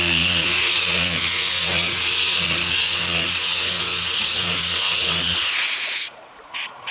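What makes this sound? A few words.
electric motor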